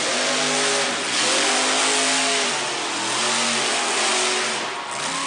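Monster truck engine revving hard in about four long swells, rising and falling, as the truck spins donuts on the dirt floor.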